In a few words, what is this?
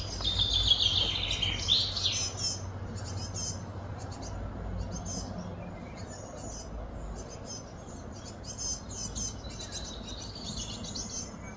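bird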